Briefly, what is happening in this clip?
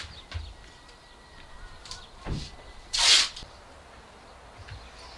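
Paper template and vinyl flooring being handled, rustling and scraping in a few short bursts.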